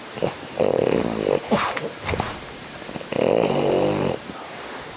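French bulldog snoring in its sleep: two loud snores, each just under a second long and about two and a half seconds apart, with a few brief softer sounds between them.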